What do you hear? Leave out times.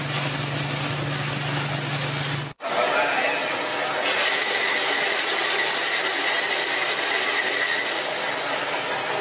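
Oil press machine running.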